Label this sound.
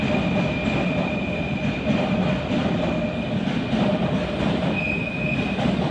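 subway train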